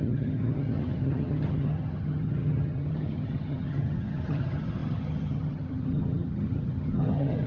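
Car engines running at low revs, a steady low rumble that swells a couple of times.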